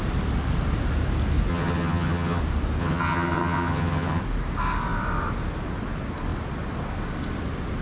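A crow cawing twice, about a second and a half apart, each caw under a second long, over a steady low rumble.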